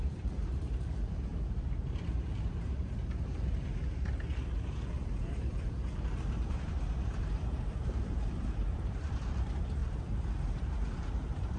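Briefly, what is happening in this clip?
Ferry under way, heard from its open stern deck: a steady low rumble of engine and churning wake, mixed with wind on the microphone.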